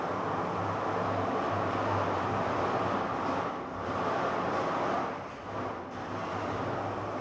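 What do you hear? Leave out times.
Combat robots running in a walled arena: a steady mechanical whir from their motors and weapons, broken by sharp metal bangs of hits.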